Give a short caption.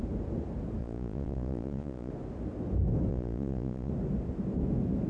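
Wind buffeting the camera's microphone.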